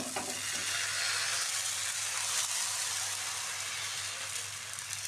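Thin crepe batter sizzling steadily in a hot oiled nonstick frying pan, with a couple of light knocks right at the start.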